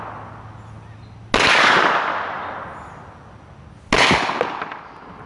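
Two rifle shots from a Hi-Point 995 9mm carbine, about two and a half seconds apart. Each shot is followed by a long echoing tail that dies away.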